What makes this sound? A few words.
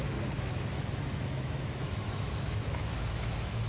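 traffic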